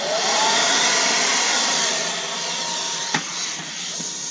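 A 50mm electric ducted fan in a 3D-printed model jet running at full thrust: a loud airy rush with a whine that rises in pitch during the first second, then holds steady. A little over three seconds in, a sharp knock as the jet hits the ground; the whine's tone cuts off, and the rush carries on lower before fading near the end.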